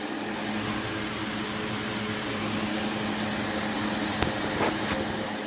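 Steady mechanical hum, with two short clicks near the end.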